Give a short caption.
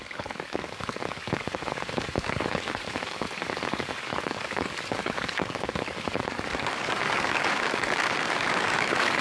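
Rain falling in dense pattering drops.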